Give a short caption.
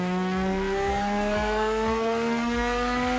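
Yamaha Tracer 900's three-cylinder engine on a dynamometer at full throttle.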